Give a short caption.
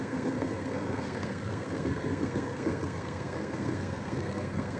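Steady low background hum with a faint, indistinct murmur underneath and no distinct events.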